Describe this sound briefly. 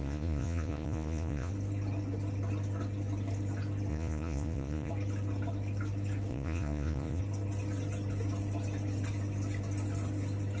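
Reef aquarium equipment running: a steady low hum from the tank's pumps with a wash of circulating water.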